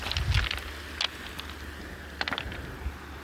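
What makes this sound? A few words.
footsteps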